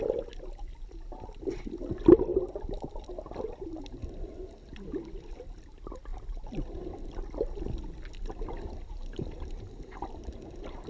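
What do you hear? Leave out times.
Water moving and gurgling, heard muffled through a camera held just under the surface, swelling and fading with the swimmer's motion. Scattered small clicks run through it.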